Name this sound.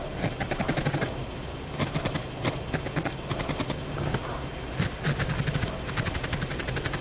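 felting needle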